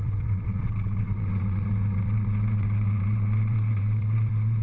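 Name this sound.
vehicle engine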